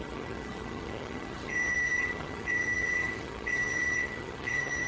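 Microwave oven running with a steady hum, then four short high beeps about a second apart signalling the end of its cooking cycle.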